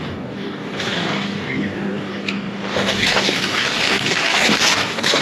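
A hooked bass splashing and thrashing at the water's surface beside the boat as it is reeled in. Irregular bursts begin about two and a half seconds in and are loudest near the end.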